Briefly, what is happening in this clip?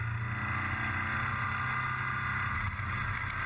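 Motorcycle engine heard from on board while riding at road speed, running steadily as the pitch shifts with the throttle.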